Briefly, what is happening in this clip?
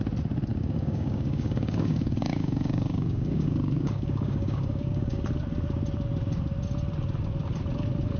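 Off-road motorcycle running along a bumpy dirt trail, with short clatters and rattles from the rough ground.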